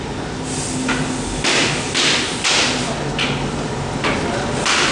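A series of sharp knocks: three loud ones about half a second apart, two fainter ones, then another loud one near the end, each ringing briefly, over a faint low hum.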